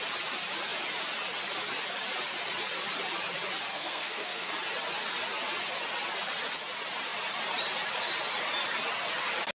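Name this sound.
wren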